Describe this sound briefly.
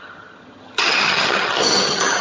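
Table tennis ball clicking off bats and the table.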